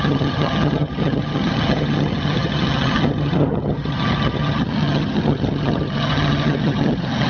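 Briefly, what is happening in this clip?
Bobcat CT122 compact tractor's small diesel engine running steadily as the tractor is driven and its front loader worked.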